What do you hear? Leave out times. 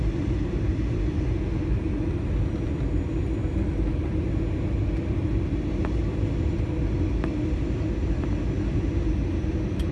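Steady cabin drone inside an airliner on its approach to landing: engine and airflow noise carried through the fuselage, a low, even rumble with a faint steady hum.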